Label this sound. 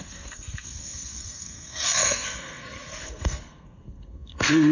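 bottle rocket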